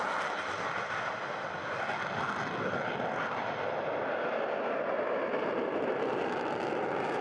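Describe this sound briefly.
A Dassault Rafale's twin Snecma M88 turbofan engines make a loud, steady jet roar as the fighter flies tight display turns with its afterburners lit.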